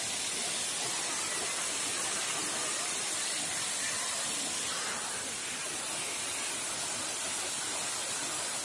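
High waterfall pouring down a steep rock face close by, its water splashing and spraying on the rock: a loud, steady rushing hiss.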